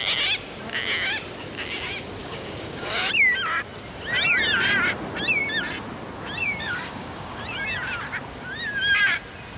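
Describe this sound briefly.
Cockatoos calling: a string of harsh, rasping calls.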